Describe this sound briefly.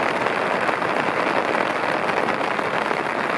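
Torrential rain falling steadily, a dense, even hiss of drops that does not let up.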